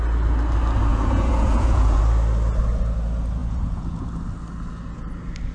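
A road vehicle passing by: tyre and engine noise swells to a peak about one and a half seconds in, then fades away. Underneath is a steady low hum.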